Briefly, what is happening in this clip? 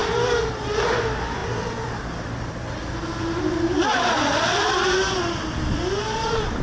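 EMAX Nighthawk Pro 280 racing quadcopter on DAL 6040 props buzzing overhead, the pitch rising and falling as the throttle changes.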